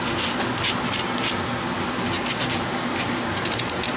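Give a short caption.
A nail buffer block rubbing across a fingernail in short, irregular scratchy strokes, roughing up the nail surface to prepare it for an acrylic overlay.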